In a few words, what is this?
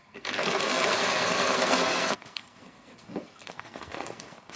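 sewing machine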